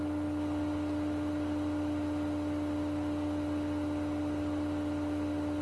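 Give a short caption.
A steady hum with one strong mid-pitched tone and fainter tones above it.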